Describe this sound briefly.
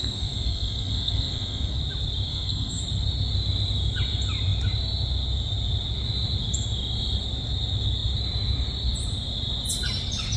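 A steady, high-pitched chorus of trilling insects goes on without a break over a low rumble.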